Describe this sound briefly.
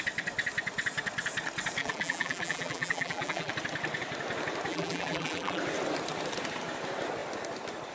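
Ridable scale model train passing close by: a rapid, even chugging that grows louder.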